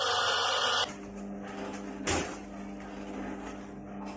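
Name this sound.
coffee grinder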